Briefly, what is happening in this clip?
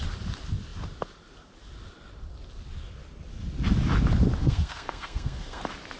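Footsteps crunching on a trodden, snow-covered path.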